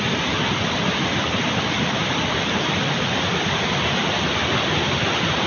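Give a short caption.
Steady rush of a waterfall and a rocky stream cascading over boulders, with no break or change.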